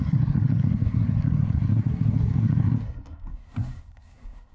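CFMOTO Ibex 800T's parallel-twin engine, breathing through a Leo Vince slip-on exhaust with the baffle removed, running steadily and then cut off suddenly about three seconds in. A knock or two follows after the engine stops.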